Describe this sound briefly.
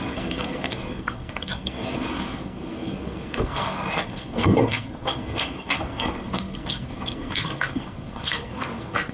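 Close-up eating sounds from chewing soft, fatty braised pork belly.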